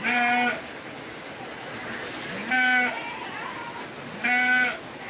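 Goat bleating three times, about two seconds apart; each call is short and holds one pitch.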